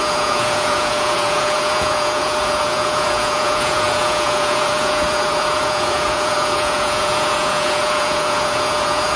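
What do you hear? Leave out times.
Portable carpet extractor's suction motor running steadily with an even whine, its hand tool drawn across car floor carpet.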